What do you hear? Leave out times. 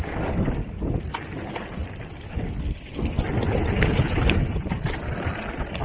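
Mountain bike riding down a rocky dirt trail: wind buffeting the microphone and tyres rolling over dirt and leaves, with sharp knocks and clatter as the bike hits bumps and rocks.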